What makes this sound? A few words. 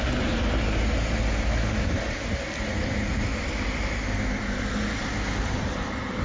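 traffic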